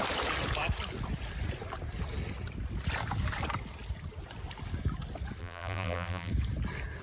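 Wind buffeting the microphone over small waves on the lake, with a couple of brief splashes, the first at the start and another about three seconds in.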